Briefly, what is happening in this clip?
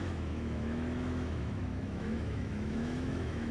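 ATV engine running continuously, its revs rising and falling again and again.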